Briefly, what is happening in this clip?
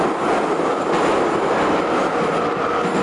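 Moscow Metro Ezh/Em-series subway train heard from inside the car, picking up speed.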